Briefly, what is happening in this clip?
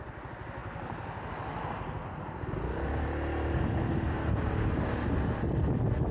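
Motorcycle engine running at low speed through a turn.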